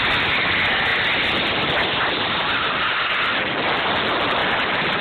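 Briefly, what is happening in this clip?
Zip line trolley running fast along the steel cable, with loud rushing wind on the microphone. The noise is steady throughout, with a higher whine that comes and goes.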